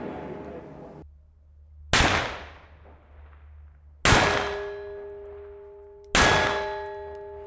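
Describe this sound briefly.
Zastava M59/66 semi-automatic rifle (7.62×39 mm) firing about fourteen shots at steel targets.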